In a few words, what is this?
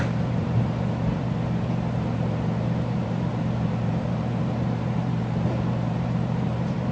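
machine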